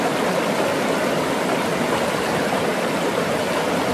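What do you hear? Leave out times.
Stream water flowing steadily over rocks.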